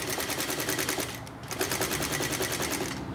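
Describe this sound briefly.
Table-mounted straight-stitch sewing machine running fast, stitching a quarter-inch seam through silk: the closing pass of a French seam.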